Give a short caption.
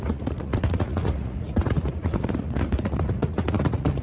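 Fireworks display: many aerial shells bursting in rapid succession, a dense, unbroken run of bangs and crackling.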